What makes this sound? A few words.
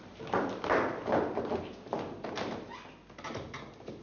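footsteps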